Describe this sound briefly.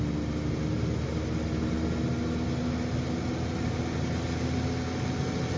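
Nissan TB45 inline-six forklift engine revved up and held at raised speed, with its exhaust blowing out through the open oxygen-sensor port.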